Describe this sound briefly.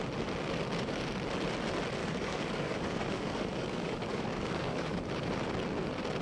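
Steady wind rush over the microphone mixed with motorcycle engine and road noise while riding at speed.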